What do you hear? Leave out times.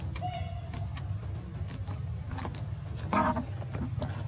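A steady low rumble under scattered light clicks and rustles.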